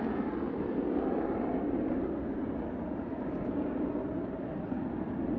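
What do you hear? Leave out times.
Mitsubishi F-2B fighter's single F110 turbofan running in afterburner, a continuous jet roar slowly receding as the aircraft climbs away, its higher, hissing part gradually dying down.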